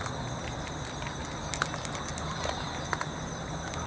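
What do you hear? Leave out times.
Cats eating from plastic trays: scattered small clicks of chewing and crunching on food, over a steady outdoor background hiss with a few faint high steady tones.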